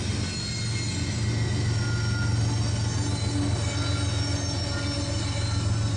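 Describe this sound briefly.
Wheels of a BNSF double-stack intermodal train squealing in several high, steady tones over a low rumble as the last cars roll past.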